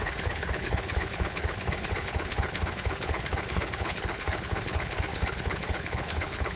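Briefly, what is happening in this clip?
Antique International stationary gasoline engine running and driving a piston water pump by a flat belt: a steady, rapid mechanical clatter over a low hum, with water pouring into a metal pail.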